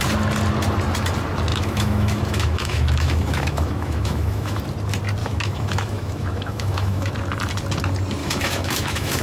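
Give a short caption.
Chihuahuas eating dry kibble, an irregular run of small crunches and clicks, over a low steady hum.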